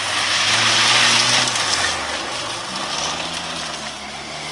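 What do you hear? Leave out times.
Toyota Corolla hatchback race car driven hard on gravel: the engine revs rise and fall through the gears and corners.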